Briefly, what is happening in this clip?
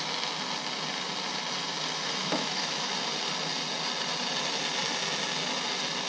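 Hose-fed gas torch burning with a steady hiss as it heats a copper pipe joint for soldering.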